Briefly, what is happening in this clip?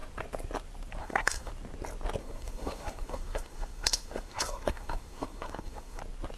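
Close-miked eating of seafood in chili-oil marinade: wet biting, chewing and sucking, with a dense, irregular run of sharp mouth clicks and smacks.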